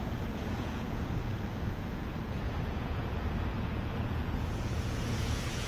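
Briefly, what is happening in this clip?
Steady rushing wind and road noise on a bicycle-mounted camera while riding, with a fluctuating low rumble.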